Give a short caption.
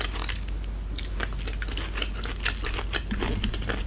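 Close-miked chewing of cheesy shrimp gratin with broccoli: many small wet mouth clicks and smacks, over a steady low hum.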